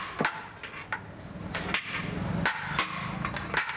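Metal serving ladle knocking against the rim of a large steel biryani pot as portions are scooped out. It makes a quick, irregular run of sharp metallic clanks, about two or three a second: the 'tokku tokku' sound of a biryani counter.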